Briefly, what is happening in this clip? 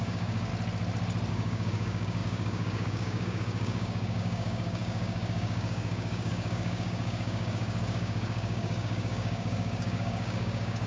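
Ursus C-330 tractor's two-cylinder diesel engine running steadily while pulling a plough and harrow, heard from inside the cab, with no change in revs.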